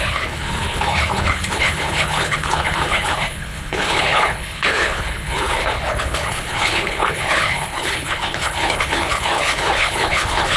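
Metal spoon stirring beaten egg through a simmering curry in a pan: a rhythmic scraping and swishing, with one sharper knock about four and a half seconds in.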